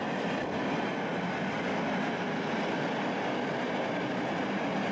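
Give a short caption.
Long freight train of empty flat wagons passing close by at speed: steady, loud noise of wheels on rail.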